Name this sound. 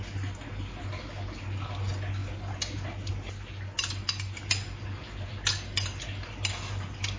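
dishes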